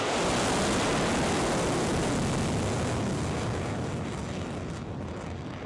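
Ballistic missile's rocket motor at launch: a loud, steady rushing noise that gradually fades over the second half as the missile climbs away.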